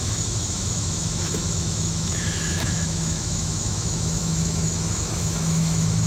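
Steady outdoor background: a low, even mechanical hum under a high, steady hiss, with a short faint tone and click about two and a half seconds in.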